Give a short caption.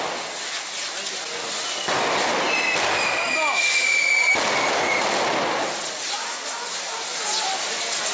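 Festival rockets fired in large numbers along a street, a continuous rushing hiss and crackle with several whistles gliding down in pitch, over the voices of a crowd.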